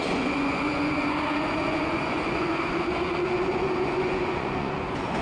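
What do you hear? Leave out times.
Baltiets (81-722 series) metro train pulling away from the platform. An electric whine rises in pitch as the train picks up speed, over a steady rumble of wheels on rail.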